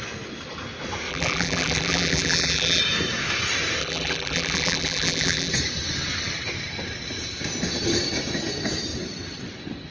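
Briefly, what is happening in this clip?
Freight train tank cars rolling past.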